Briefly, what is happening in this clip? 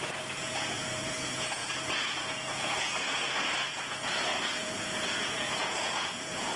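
Metal tie-down chains and hooks clanking and knocking again and again as cargo is chained down, over a loud steady machinery noise.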